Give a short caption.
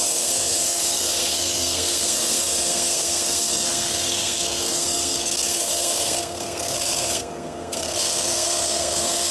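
Wooden fish blank pressed against a lathe-mounted sanding disc to round over its edges: a loud hissing rasp of abrasive on wood that keeps dropping out for moments as the piece is lifted off and repositioned. A steady machine hum runs underneath.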